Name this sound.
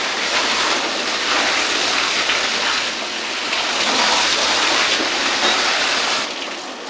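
fire hose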